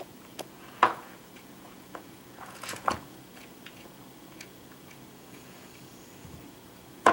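Sparse clicks and light knocks, the loudest about half a second in and again near the end, from a Nile monitor lizard moving about on a desk among a computer keyboard and mouse.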